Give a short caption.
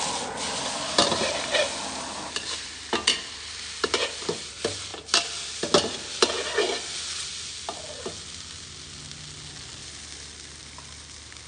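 Mackerel fried rice sizzling in a steel wok while a metal spatula scrapes and knocks against the pan in stir-frying.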